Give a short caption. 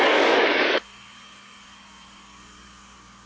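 Shuttle cockpit intercom audio.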